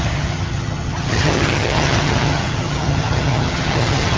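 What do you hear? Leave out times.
Small waves washing onto a sandy beach.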